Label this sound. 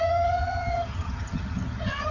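cat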